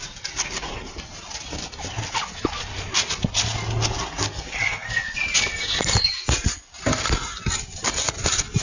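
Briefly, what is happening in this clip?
A flock of white domestic ducks grazing on grass, mostly quiet.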